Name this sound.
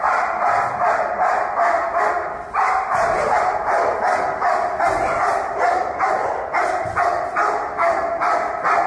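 dog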